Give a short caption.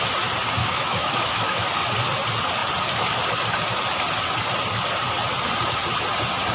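Steady rush of water from a small rain-swollen stream and waterfall, with rain falling on the water surface.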